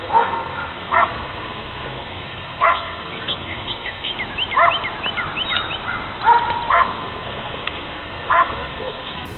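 Short animal calls repeated about six times, each brief and pitched, with a run of faint, quick high chirps in between around the middle.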